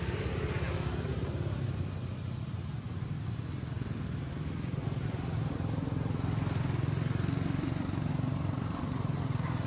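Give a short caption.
Motor vehicle traffic.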